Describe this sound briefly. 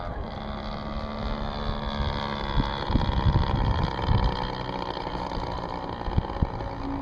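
Small piston engine of a propeller-driven RC model airplane droning steadily in flight, with wind rumble on the microphone.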